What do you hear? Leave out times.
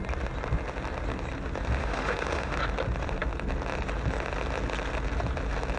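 Rain striking a car's windshield and roof, heard from inside the cabin, as a dense steady hiss flecked with fine drop ticks. Under it run tyre noise on the wet road and a steady low hum from the moving car.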